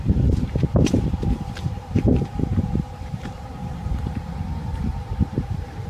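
Wind buffeting the microphone outdoors in uneven low gusts, with a few soft footsteps early on. A faint steady tone sits in the background from about half a second in.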